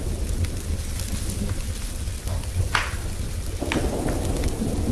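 A thunderstorm's steady rain with a continuous low thunder rumble, mixed with a wood fire crackling; two sharper crackles stand out about two and a half and three and a half seconds in.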